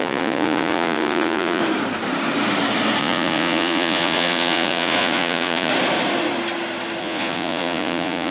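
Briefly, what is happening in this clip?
Heavy diesel trucks towing double trailers passing close on a highway.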